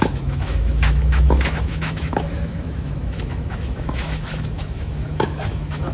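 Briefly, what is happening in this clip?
Tennis balls struck by rackets on an outdoor clay court.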